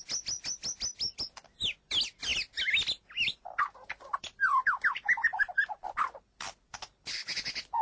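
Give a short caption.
White-rumped shama (murai batu) singing: an unbroken run of varied, fast whistled phrases that slide up and down in pitch, with dry clicking notes between them.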